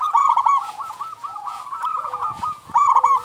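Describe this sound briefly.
Zebra dove (perkutut) cooing.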